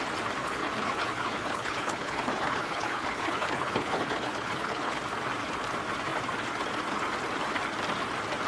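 Steady rain: a soft, even hiss of falling rain with a faint patter of drops.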